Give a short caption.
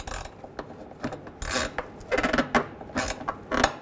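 Hand ratchet clicking in short bursts of strokes, with pauses, as a nut is run down and tightened onto a shield stud under the car.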